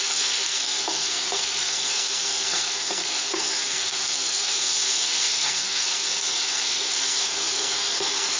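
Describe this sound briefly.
Ground pork and garlic sizzling in oil in a small frying pan as they are stir-fried with a wooden spatula. The spatula knocks against the pan now and then.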